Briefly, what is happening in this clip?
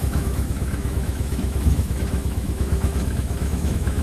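Engine of the vehicle towing a loaded wooden trailer, running steadily under load as it pulls through a shallow river ford and up onto a muddy track. A single sharp knock sounds late on.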